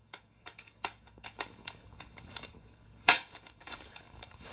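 Small scattered clicks and rattles of keyboard parts being handled during disassembly, with one sharper click about three seconds in.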